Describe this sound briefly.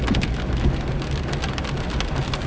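Rain falling on a moving car, heard from inside the cabin: a dense, steady spatter of raindrop ticks on the roof and windshield over the low, even hum of the car's engine and tyres on the wet road.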